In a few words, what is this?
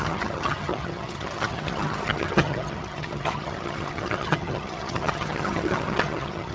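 trolling motor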